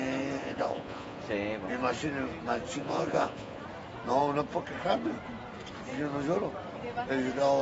Speech > Conversation / Crowd
Conversacion borracho valparaiso
Conversation with a local drunkard at a dining hall.